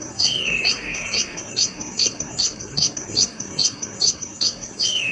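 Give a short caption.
Eagle calling.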